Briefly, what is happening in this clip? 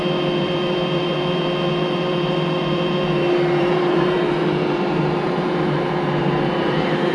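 iRobot Roomba j7 robot vacuum running: a steady motor hum and whir with a constant tone.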